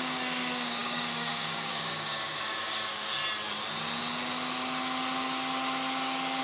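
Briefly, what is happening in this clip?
Handheld rotary tool with a small disc running at speed, grinding a small metal chisel blade.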